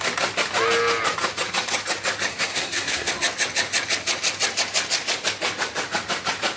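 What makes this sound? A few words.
machine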